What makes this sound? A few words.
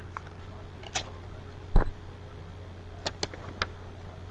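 clicks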